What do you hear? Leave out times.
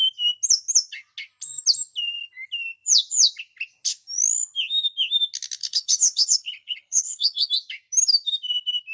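Male tledekan gunung, a blue flycatcher, singing loudly: a fast, varied string of high-pitched whistles and sharp chirps with hardly a pause.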